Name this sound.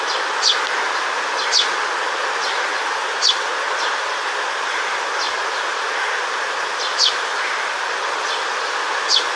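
sparrow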